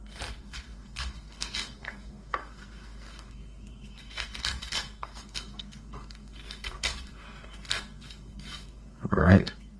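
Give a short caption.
Knife slicing kernels off an ear of corn held in a wooden bowl.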